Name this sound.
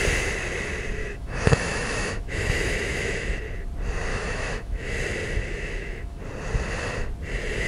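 breathing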